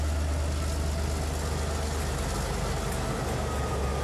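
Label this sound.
diesel locomotive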